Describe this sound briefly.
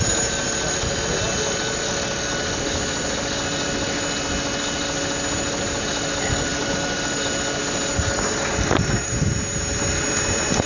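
Heavy-haulage truck's diesel engine running steadily while moving its load.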